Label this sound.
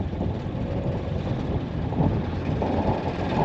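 vehicle engine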